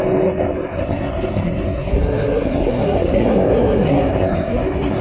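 Small surf waves breaking and washing up the beach close to the microphone: a steady, continuous wash of noise, heaviest in the low range.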